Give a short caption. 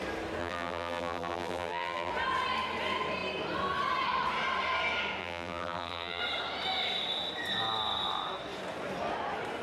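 Voices and chatter echoing in a large hall during a roller derby jam, with short high referee whistle blasts.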